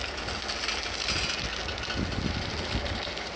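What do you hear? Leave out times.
Outdoor ambience: a steady low rumble with a few soft low swells, and faint bird calls.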